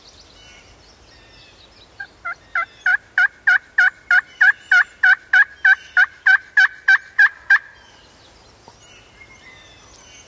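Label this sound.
bird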